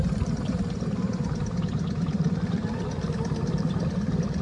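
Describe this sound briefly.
Small boat motor running steadily at an even speed throughout.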